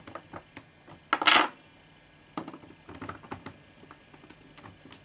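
Small Torx screwdriver working a screw out of the underside of an Apple keyboard's plastic case: light clicks and scrapes of metal on plastic, with one louder short clatter about a second in.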